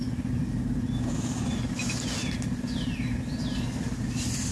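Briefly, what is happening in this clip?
Steady low electrical hum from a guitar amplifier picking up loose, exposed humbucker wiring.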